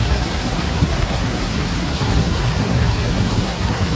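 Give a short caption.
Steady outdoor wind noise: an even hiss with a low rumble on the microphone.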